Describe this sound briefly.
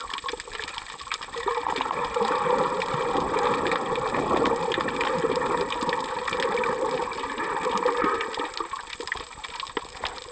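Underwater sound of the sea picked up by a submerged camera: a constant scatter of sharp clicks and crackles.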